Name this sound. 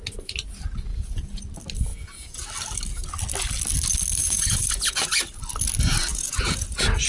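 fish splash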